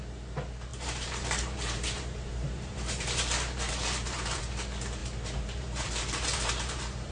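Plastic bag of baby gold potatoes crinkling and rustling in a stream of irregular crackles as potatoes are pulled out of it by hand and set down on a cutting board. A low steady hum runs underneath.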